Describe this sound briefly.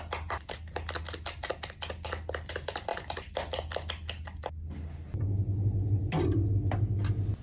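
A spoon stirring thick green slime mixture in a ceramic bowl: two long spells of quick, wet scraping strokes, after scattered clicks and taps from handling the bottle and bowl.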